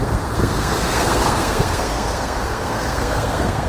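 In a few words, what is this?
traffic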